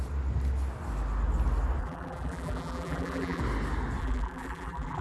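A car passing along the street, its noise swelling past the middle and then fading, over an uneven low rumble on the phone microphone.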